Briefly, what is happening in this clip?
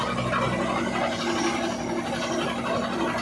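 Diesel engine of a JCB backhoe loader running steadily under hydraulic load while its bucket dumps soil and digs again, with a scraping, spilling sound of earth.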